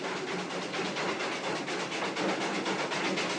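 Aveling & Porter steam roller under way, its engine giving quick, even exhaust beats over a steady hiss of steam.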